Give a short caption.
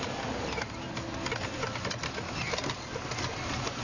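Street traffic heard from a moving pedal rickshaw: passing cars and motor scooters running, road noise, and frequent small knocks and rattles.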